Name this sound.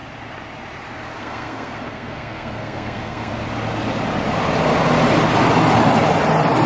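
train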